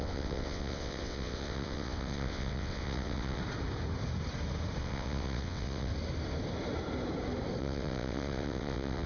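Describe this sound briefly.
Freight train of intermodal container wagons rolling past at close range, a steady loud rumble of steel wheels on rail.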